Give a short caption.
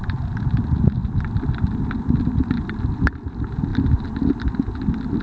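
Muffled underwater rumble and water movement, heard through a submerged waterproof compact camera's sealed body, with scattered faint clicks.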